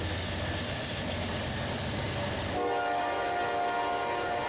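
Double-stack container train passing at speed, its cars making a steady rushing rail noise. About three seconds in, a locomotive horn comes in, a steady chord held through the rest.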